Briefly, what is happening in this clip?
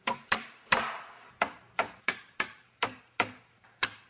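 Pneumatic nail gun firing nails into a wooden coop frame.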